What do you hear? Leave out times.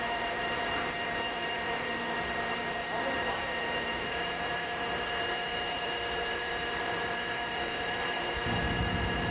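Tilt-tray tow truck's hydraulic system running with a steady whine made of several tones, which shift as the winch draws a sedan up the tilted tray.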